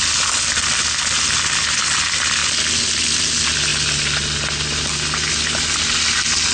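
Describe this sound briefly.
Tokay gecko pieces deep-frying in hot oil in a metal wok.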